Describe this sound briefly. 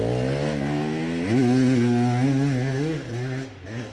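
Dirt bike engine revving hard on a steep uphill climb, its pitch rising and falling with the throttle.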